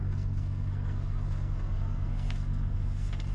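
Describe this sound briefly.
Heavy truck's diesel engine idling with a steady low hum, with a few short rustles and clicks.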